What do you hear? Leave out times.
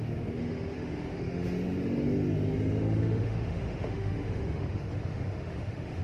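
Toyota Wigo driving, with engine and road noise.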